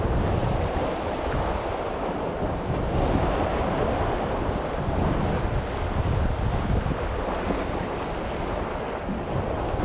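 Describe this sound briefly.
Sea waves washing against a breakwater of concrete blocks, with wind buffeting the microphone; the rush swells and eases slowly.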